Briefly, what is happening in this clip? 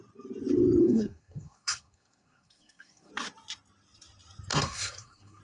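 Domestic pigeons, fantails among them, cooing.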